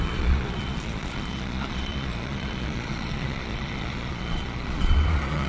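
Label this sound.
construction machinery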